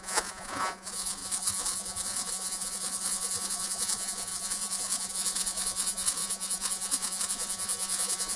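A wooden bowl being hand-sanded as it spins on a lathe, to take out scratch marks before recolouring. A few knocks come first; then, about a second in, a rapid, even pulsing hiss of abrasive on wood starts and runs on over a steady low machine hum.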